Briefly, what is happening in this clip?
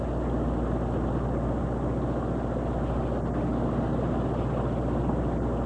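A fishing boat's engine running at a steady pace, a constant low drone with no change in speed.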